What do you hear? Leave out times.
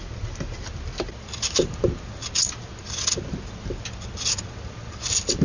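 A tin can being cut open around its rim with a knife.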